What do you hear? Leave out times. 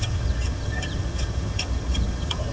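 Light metallic clicks and taps in small scattered clusters as a Toyota Land Cruiser brake hose fitting is worked by hand to get its thread started.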